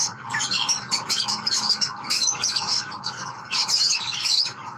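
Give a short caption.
Masked lovebirds chirping continuously: many short, high chirps in quick succession.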